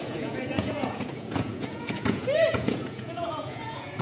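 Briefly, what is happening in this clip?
Outdoor pickup basketball game on a concrete court: the ball bouncing, players' shoes scuffing and running, and players calling and shouting to each other.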